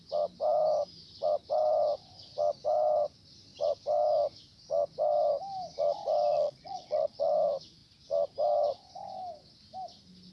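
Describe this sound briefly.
Spotted dove (tekukur) cooing.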